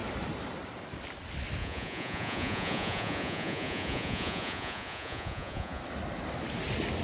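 Small waves breaking and washing up the sand at the water's edge, with wind buffeting the microphone.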